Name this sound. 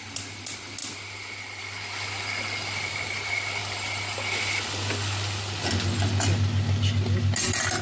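pot stirring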